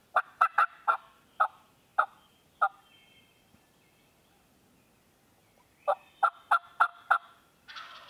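Turkey calling: a run of about eight short, sharp notes, a pause, then five more, followed by a rattling wild turkey gobble that lasts under a second, just before the end.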